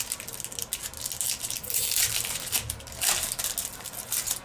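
Foil trading-card pack wrapper crinkling and tearing as it is ripped open: a dense run of sharp crackles, with the loudest rips about two seconds in and just after three.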